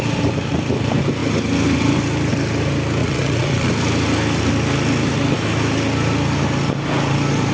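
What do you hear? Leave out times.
Motorcycle engine running at a steady, even speed while riding slowly along a street.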